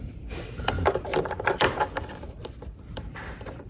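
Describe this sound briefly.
Small plastic clicks, taps and rattles of a cable plug being handled and pushed into a soundbar's recessed plastic connector panel, irregular throughout.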